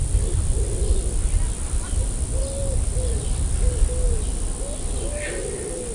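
Birds calling faintly: a run of short, low, arching notes with a few higher chirps, over a low steady rumble.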